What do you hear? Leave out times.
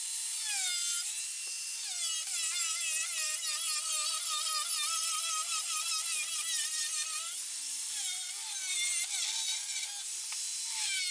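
Angle grinder cutting steel, its motor whine rising and falling as it bites.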